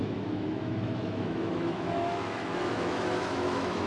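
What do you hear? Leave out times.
Stock car engines racing around a short oval track, pitch rising and falling as cars pass one after another.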